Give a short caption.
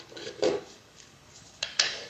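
Flat-pack furniture parts being handled.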